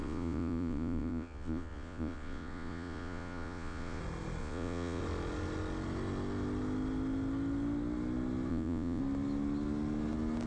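KTM RC390's single-cylinder engine pulling along a road. It breaks briefly about one and a half seconds in, then climbs steadily in pitch for several seconds as the bike accelerates, and drops sharply near the end.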